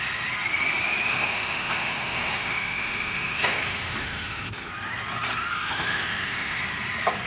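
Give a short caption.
Electric motor of a small four-wheel-drive RC car whining, its pitch rising as the car speeds up and falling as it slows, several times over. A few sharp knocks come in between.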